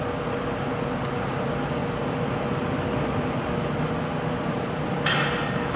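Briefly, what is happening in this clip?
Hand cutting pliers snipping and scraping at a wire over a steady mechanical hum.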